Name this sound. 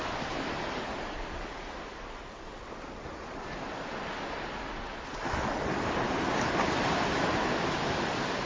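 waves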